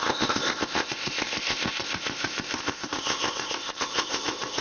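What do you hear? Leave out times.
Electric gel ball blaster firing on full automatic.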